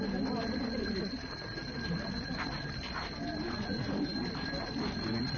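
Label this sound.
crowd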